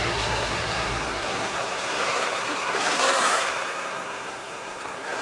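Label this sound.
waves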